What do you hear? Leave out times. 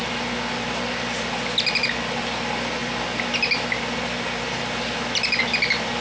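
Baby African pygmy hedgehog, its eyes just opened, giving quick strings of high squeaks that sound like a little chipmunk or squirrel. They come in three short bursts.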